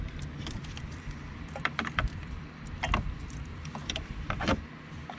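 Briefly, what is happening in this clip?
Plastic wiring-harness connectors being unplugged and handled behind a truck's dashboard: irregular sharp plastic clicks and rattles.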